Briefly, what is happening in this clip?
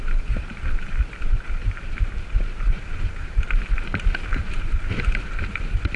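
Mountain bike ridden fast over a gravel track, heard from a camera on the bike or rider: a steady low rumble of wind and tyres on gravel, with frequent short rattles and knocks from the bike over bumps.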